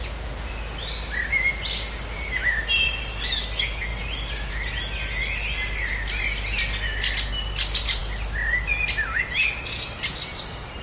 Beselich Niedertiefenbach, Ton - spring evening ambience
pond in forest, place revisited on a warm spring evening
(Sony PCM D50, DPA4060)